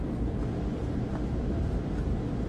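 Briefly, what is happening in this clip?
Steady low rumble of background noise, with a few brief soft rustles.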